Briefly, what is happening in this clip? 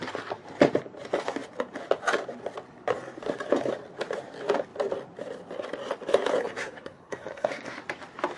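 Packaging being handled as a fashion doll is worked free of its cardboard display box: rustling and crinkling with many small clicks and taps.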